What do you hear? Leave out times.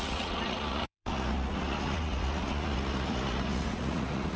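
Diesel double-decker buses in street traffic.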